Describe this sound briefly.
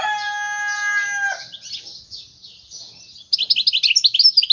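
Goldfinch mule (goldfinch × canary hybrid) singing in three bursts of fast, high trills and twitters, with softer twittering between them.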